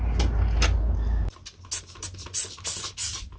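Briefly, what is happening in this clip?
Irregular metal clicks and knocks of a socket wrench tightening the cylinder head bolts of a lawnmower engine over a new head gasket.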